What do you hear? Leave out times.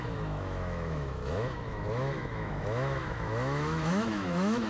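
Snowmobile engine revving up and down over and over as the rider works the throttle through deep powder.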